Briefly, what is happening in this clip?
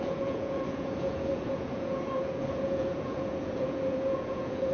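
R143 subway car running at steady speed, heard inside the car: a steady whine over the rumble of the wheels on the rails.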